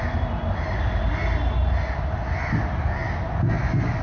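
Crows cawing over and over, about two caws a second, with a few soft low thumps near the end.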